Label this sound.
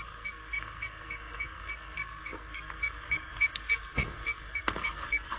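leak detector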